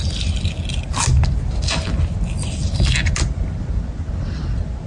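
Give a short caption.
Clear protective plastic film being peeled off the trim of a Shelby GT500 steering wheel.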